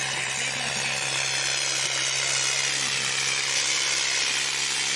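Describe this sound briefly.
Mahindra Arjun Ultra-1 605 DI tractor's four-cylinder diesel engine running hard under heavy load, dragging a sandbag-weighted disc harrow through loose sand.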